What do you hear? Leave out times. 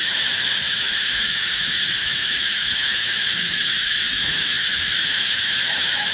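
Steady high-pitched chorus of insects, even throughout.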